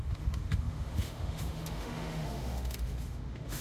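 Someone rummaging in a handbag: rustling with small clicks and jingles as things inside are shifted about, over a low steady rumble.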